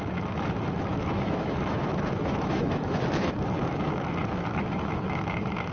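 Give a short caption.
Steady rush of wind and road noise from riding a bicycle along a tarmac lane.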